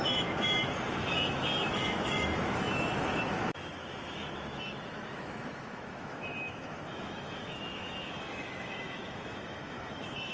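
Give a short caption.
Road traffic ambience.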